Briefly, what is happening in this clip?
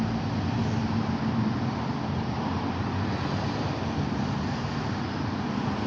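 Transit bus's Caterpillar C9 diesel engine pulling away and fading into steady city street traffic of passing cars.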